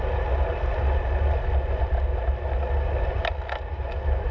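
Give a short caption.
Wind buffeting the microphone of a handlebar-mounted camera on a road bike, with tyre and road noise: a loud, steady rumble.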